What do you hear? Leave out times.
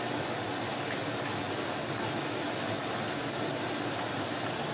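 Top-loading washing machine filling with hot water: a steady rushing hiss of water pouring into the empty tub, which starts abruptly.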